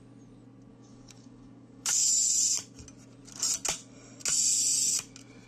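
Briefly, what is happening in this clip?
FED-4 rangefinder camera's cloth focal-plane shutter being wound and released over and over with the back open: a run of sharp mechanical clicks and several short ratcheting winds.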